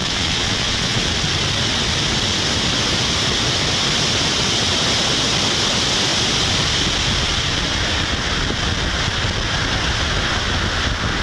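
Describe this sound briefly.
Steady wind roar on the microphone of an open-cockpit Caterham R400 at track speed.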